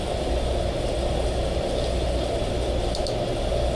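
Two quick computer mouse clicks, close together, about three seconds in, over a faint steady room hum.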